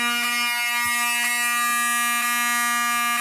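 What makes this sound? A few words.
fire alarm horn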